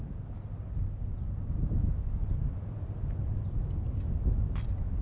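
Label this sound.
wind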